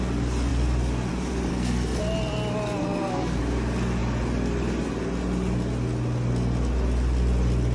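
Metal shopping cart rolling and rattling over a concrete parking-garage floor, a loud, steady rumble that cuts off suddenly near the end.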